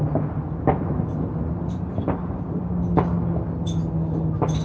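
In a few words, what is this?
fireworks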